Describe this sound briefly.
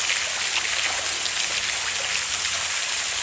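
Steady hiss of falling water, with many small patters and drips all through.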